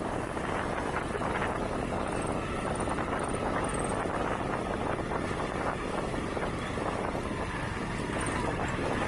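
Honda Titan 125 motorcycle riding steadily along a dirt road: steady wind rush over the microphone with the engine running underneath.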